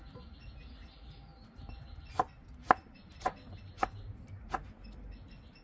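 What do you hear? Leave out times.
Kitchen knife chopping through peeled young jackfruit and knocking on a plastic cutting board.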